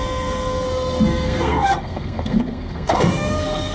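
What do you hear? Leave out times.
Electric-hydraulic trailer tongue jack's pump motor running with a steady whine as it lifts the dump trailer's coupler off the hitch ball.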